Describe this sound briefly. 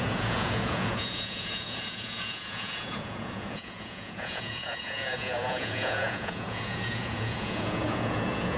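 Freight train passing close by: a steady rumble of wheels on the rails.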